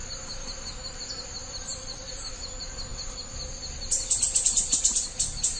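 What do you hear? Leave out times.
Forest insects trilling.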